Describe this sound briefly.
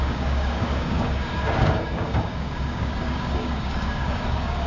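Heavy diesel earthmoving machine running steadily under load.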